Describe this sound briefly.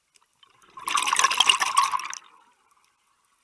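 Scuba regulator breathing underwater.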